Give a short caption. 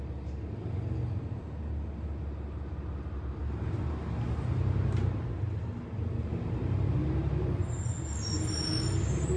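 Interior of a New Flyer Xcelsior XD40 diesel bus under way.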